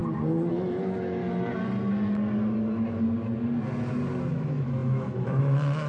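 A racing car's engine revving hard on a street circuit, its pitch climbing and dropping several times as it accelerates and lifts through the corner. A hissy, higher sound joins in from about three and a half seconds in, likely tyre squeal.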